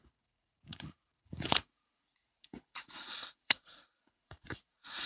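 Close handling noise: scattered light clicks and taps with a few short rustling bursts, as a pistol and the filming phone are held and turned in the hand.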